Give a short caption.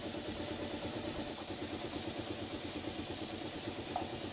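Automatic wall-painting rig running: a compressed-air paint spray gun hissing steadily over the continuous hum of its motors and air compressor.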